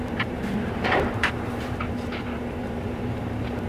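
A steady low mechanical hum with a few light knocks and a short scrape about a second in, as of tools or a floor jack being handled on a concrete garage floor.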